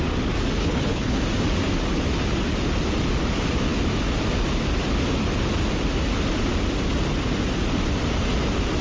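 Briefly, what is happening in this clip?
Loud, steady rush of river water pouring over a low dam's spillway.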